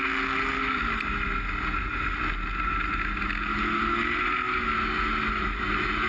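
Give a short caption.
Ski-Doo MXZ X 850 E-TEC two-stroke twin snowmobile engine running under way, its pitch rising and falling several times as the rider works the throttle.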